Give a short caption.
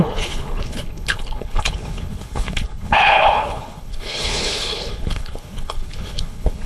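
Close-miked chewing and biting of a sauce-coated chunk of canned Spam: wet mouth clicks and smacks throughout, with a few louder mouth sounds along the way.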